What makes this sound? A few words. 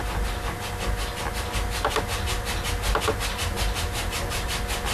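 room tone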